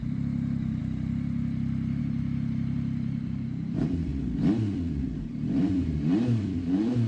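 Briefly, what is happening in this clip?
2022 Yamaha XSR900's 890 cc inline-three, fitted with an aftermarket slip-on muffler, idling steadily.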